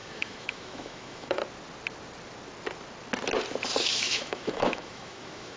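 Hands handling and opening a cardboard product box: light taps and clicks of fingers on the box, a brief sliding rustle about three and a half seconds in as the lid comes off, and two louder knocks, one just past the middle and one about four and a half seconds in.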